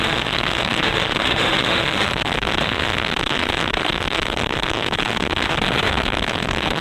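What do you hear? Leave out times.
Steady, loud rushing of air over the onboard camera of a Sky Surfer RC motor glider in flight.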